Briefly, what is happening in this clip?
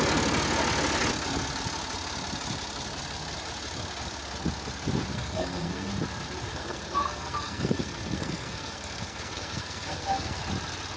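Massey Ferguson 360 Turbo tractor's three-cylinder diesel engine running steadily as the tractor drives, heard close to the engine.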